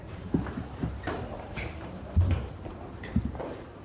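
A class of children's feet thumping and shuffling on the ground as they carry out an about-turn drill command: a handful of uneven thumps, the loudest a little past the middle.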